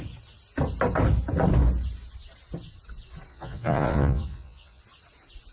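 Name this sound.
wooden planks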